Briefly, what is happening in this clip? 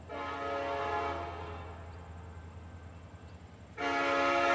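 Diesel locomotive's multi-tone air horn sounding the grade-crossing pattern.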